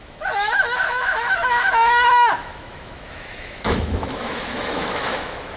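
A long held yell of about two seconds, loudest at its end, then a sharp splash just before four seconds in as a person jumping off a rock hits the pond, with water hissing and spattering for about a second and a half after the impact.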